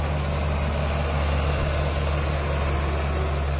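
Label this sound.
tractor engine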